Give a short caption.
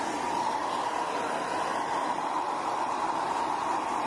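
Handheld electric hair dryer running steadily, a continuous rushing blow with a mid-pitched whine, blowing on a wet cat's fur.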